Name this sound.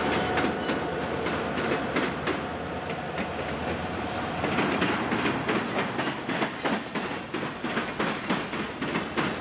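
freight train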